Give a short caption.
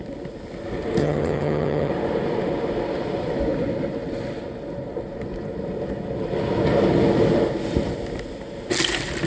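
Small sea waves breaking and washing up over sand at the waterline, with foam hissing, heard close to the microphone with a heavy rumble and much crackling.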